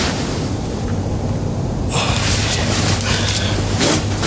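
A person breathing and gasping, with two short, sharp gasps near the end, over a low steady hum.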